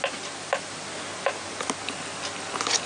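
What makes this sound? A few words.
Geiger counter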